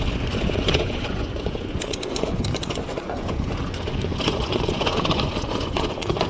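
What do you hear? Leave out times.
Mountain bike descending a dirt singletrack at speed: wind rumbling on the camera microphone and knobby tyres running over dirt and small stones, with frequent sharp rattles and clicks from the bike over the bumps.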